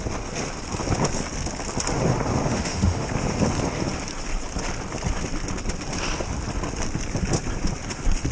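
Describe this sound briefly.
GasGas enduro motorcycle being ridden, its engine rising and falling with the throttle under a rough, rushing noise.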